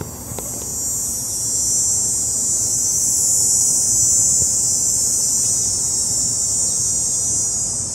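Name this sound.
insect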